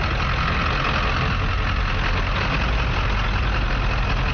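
A truck engine idling with a steady low rumble under a continuous hiss.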